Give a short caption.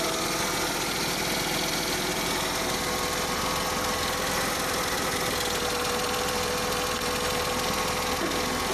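Mercedes-Benz M112.911 2.4-litre V6 petrol engine idling steadily, heard in the engine bay.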